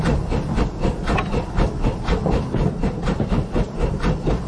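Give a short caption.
The 15-inch gauge steam locomotive River Mite running along the line, a rapid, even run of beats over a low steady rumble.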